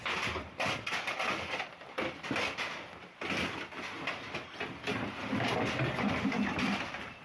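Tools, boards and other junk clattering, knocking and scraping as they are shoved aside by hand to dig an item out of a packed pile.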